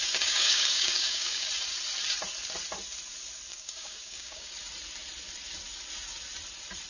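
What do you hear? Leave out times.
Lamb liver strips frying loudly in oil in a wide pan with onions and green peppers, stirred with a silicone spatula, with scattered clicks of the spatula against the pan.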